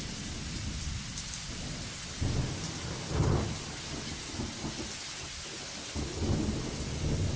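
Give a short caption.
Thunderstorm with steady rain and rolling thunder.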